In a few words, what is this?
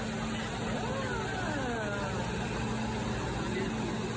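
store ambience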